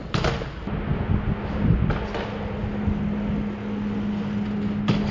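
Outdoor traffic noise with wind rumbling on the microphone. A steady low hum sets in about half a second in, and a few short sharp knocks come near the start and near the end.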